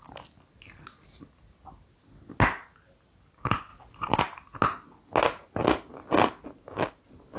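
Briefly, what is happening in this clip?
Close-up chewing and crunching of a crisp white confection.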